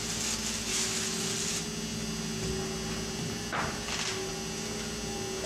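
Steady electrical mains hum with background hiss, broken by two brief sharp sounds, one about four seconds in and a louder one near the end.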